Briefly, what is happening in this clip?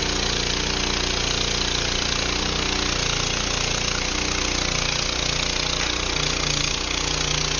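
Mini skid steer engine running at high throttle with a loud, noisy rattle over it as the tracked machine drives up steel ramps onto a trailer.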